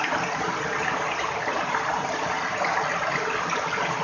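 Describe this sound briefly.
Mountain stream running over rocks and small cascades: a steady rush of flowing, splashing water.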